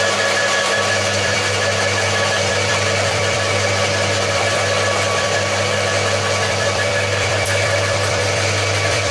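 Two electric roller (quiet-type) garden shredders, a Bosch AXT 2300 and an Atika LH 2500, running together while chewing thuja hedge cuttings. They make a steady, geared drone: a low hum with a few fixed whining tones above it. The hum steps up slightly about a second in.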